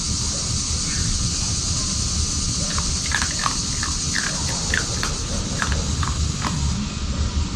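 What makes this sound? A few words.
fox chewing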